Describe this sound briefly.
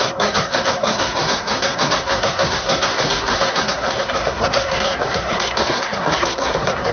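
1899 Porter 0-4-0 steam locomotive running, heard from its cab: a steady rattling clatter of the running gear and wheels on the rails, with a hiss of steam.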